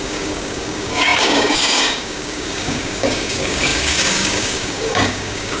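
Water poured into a hot pan of frying chicken, hissing up sharply for under a second about one and a half seconds in, then a metal spoon stirring and knocking against the pan over a low sizzle. The water is added so the chicken simmers until tender.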